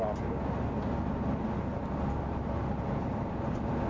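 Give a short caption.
Steady low drone of a tour bus's engine and tyres on the highway, heard from inside the cabin.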